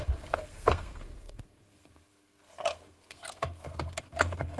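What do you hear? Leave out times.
Irregular light clicks and knocks of plastic housing parts and small screws being handled and fitted as a gas staple gun is reassembled.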